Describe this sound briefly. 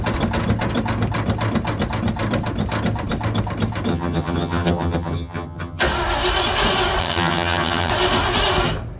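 Old Ford Bronco engine cranking on the starter in long stretches, hard starting from cold. The cranking breaks off and starts again several times.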